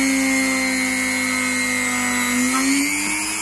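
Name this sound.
rotary tool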